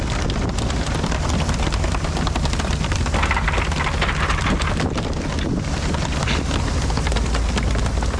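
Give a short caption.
Fishing boat's engine running steadily, under wind on the microphone and the hiss of water spraying and splashing on the sea surface.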